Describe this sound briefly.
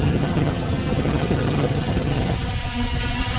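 Walkera Tali H500 hexacopter's motors and propellers whining steadily in flight, heard from its onboard camera over a heavy low rumble of air buffeting the microphone.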